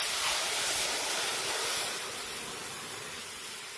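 Boiled masoor dal ladled into hot mustard-oil tempering in a steel wok: a loud sizzle and hiss of steam that starts all at once and slowly dies down.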